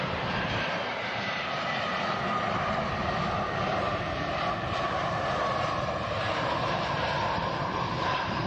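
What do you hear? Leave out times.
Airbus A320 jet airliner on landing approach.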